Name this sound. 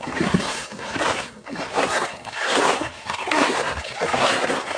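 footsteps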